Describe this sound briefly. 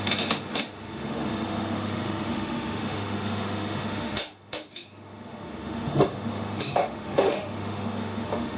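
Scattered metal clanks, knocks and clinks as a lathe's three-jaw chuck is taken off the spindle nose with a chuck key and a collet chuck is fitted in its place, over a steady low machine hum.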